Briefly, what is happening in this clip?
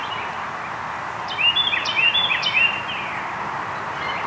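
A wild songbird singing phrases of quick, down-slurred, whistled notes.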